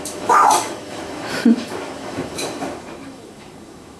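Congo African grey parrot making two short calls: a hoarse, noisy one about half a second in and a brief note gliding downward a little over a second later, followed by a few faint soft sounds that die away.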